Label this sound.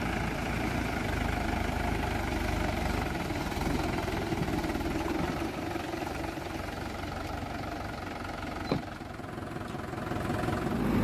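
tractor engine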